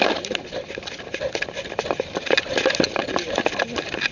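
Irregular quick clicks and taps from a camera strapped to a dog as it moves along pavement, the sharpest tap about three seconds in.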